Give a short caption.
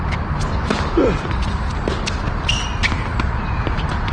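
Tennis rally on a hard court: sharp pops of the ball struck by racquets and bouncing.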